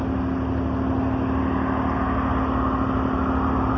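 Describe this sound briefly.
Ship's engine droning steadily as the vessel passes close by.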